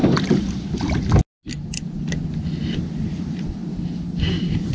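Small boat's outboard motor running at trolling speed: a steady low hum, with scattered light clicks. The sound drops out completely for a moment about one and a half seconds in.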